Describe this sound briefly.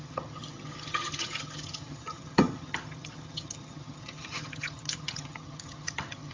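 Wooden spoon scooping thick, sticky carrot jam from a copper pot into a ceramic dish: soft wet, squelching scoops, with several sharp knocks of the spoon on the dishes.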